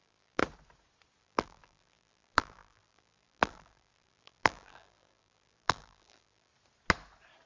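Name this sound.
axe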